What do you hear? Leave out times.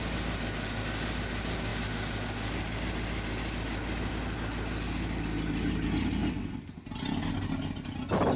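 V8 marine sterndrive engine idling steadily, on its first run after winter storage.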